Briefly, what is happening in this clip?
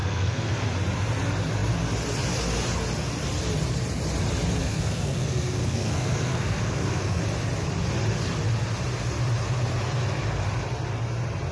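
A field of dirt-track semi late model race cars running together around the oval, their engines making a steady, dense drone.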